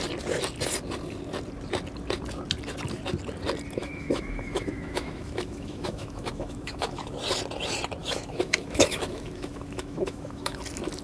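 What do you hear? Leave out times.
Close-miked chewing and crunching: a person eating fried chicken lollipops and rice by hand, with many small wet mouth clicks and a few louder crunchy bites. A steady low hum runs underneath.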